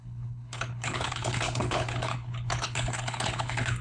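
Computer keyboard typing: a quick, unbroken run of keystrokes starting just under a second in and running for about three seconds.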